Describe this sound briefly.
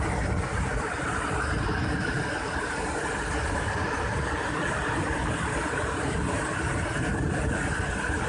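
Water gushing through a dam's open spillway gates and churning into the flooded river below, a steady loud rush with a deep rumble underneath. The gates have been opened to release floodwater after heavy rain.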